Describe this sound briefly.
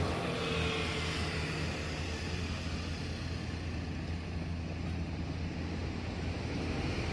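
Kotoden electric train approaching along the single track: a steady low hum under a rushing running noise.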